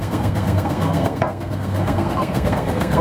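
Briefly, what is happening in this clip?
Steam road rollers running past at walking pace: a steady low rumble with fast, even ticking and clatter from the engine's moving parts.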